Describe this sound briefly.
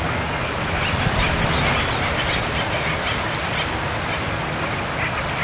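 Acorn woodpeckers calling: faint, raucous repeated calls mixed with short high chirps.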